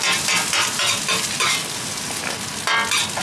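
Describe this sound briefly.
Fried rice sizzling on a wide, shallow black metal pan, with a metal spatula scraping and clattering against the pan in runs of quick strokes as the rice is stirred and scooped up.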